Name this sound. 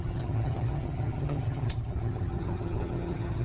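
diesel engine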